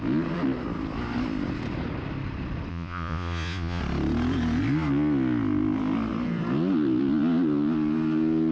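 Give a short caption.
Dirt bike engine under hard throttle around a motocross track, its pitch climbing and falling again and again as the rider accelerates, shifts and rolls off.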